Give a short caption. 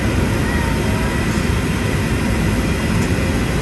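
Steady roar of a jet airliner heard from inside the passenger cabin: engine and airflow noise, deepest in the low range.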